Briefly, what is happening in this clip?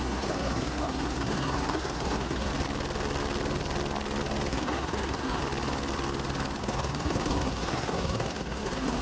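Helicopter's engine and rotor running steadily while it sits on the ground.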